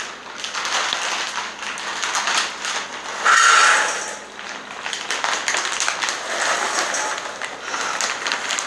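A crisp snack bag crinkling and rustling as it is handled, with small crackles and taps throughout and the loudest rustle about three and a half seconds in.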